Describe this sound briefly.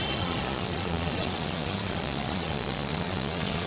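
Steady rumble of distant city street traffic.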